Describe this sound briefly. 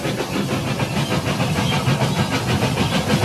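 Rail King toy train running along its track.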